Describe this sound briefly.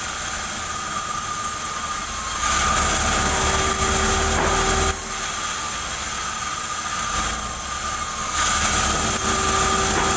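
Sawmill bandsaw running steadily, alternating between idling and louder stretches of the blade cutting through durian wood.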